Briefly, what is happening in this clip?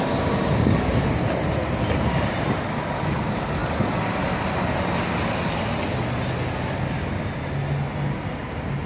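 Steady city street traffic: cars and buses driving past on a busy boulevard.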